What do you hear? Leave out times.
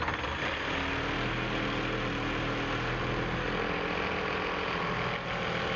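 RED V12 twin-turbo diesel aero engine of an Air Tractor AT-301 crop duster.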